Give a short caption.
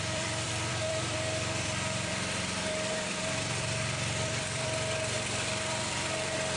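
Home-built scale tank's 24 horsepower Honda GX670 V-twin engine running steadily while the tank drives on its hydraulic drive, with a steady whine held above the engine note.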